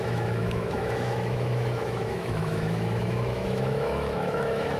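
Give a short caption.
A boat's engine running steadily underway: a low drone with a steady higher hum, over a constant rush of wind and water.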